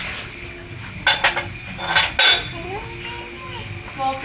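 Galvanized metal basin clanking a few times as puppies eat rice from it and knock against its rim and sides; the loudest clank comes about two and a half seconds in.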